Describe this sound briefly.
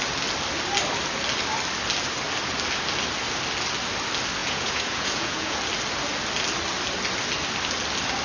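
Steady rain falling on puddled mud and leaves, an even hiss with a few sharper single drops ticking now and then.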